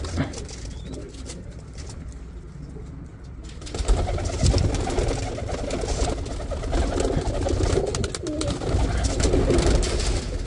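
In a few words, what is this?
pigeon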